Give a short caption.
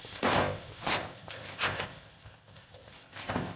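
Cardboard motorcycle crate being opened.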